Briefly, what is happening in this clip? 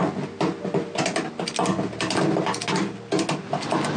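Rapid clicking and knocking of a ratchet strap being worked tight around a washing machine on a metal hand truck.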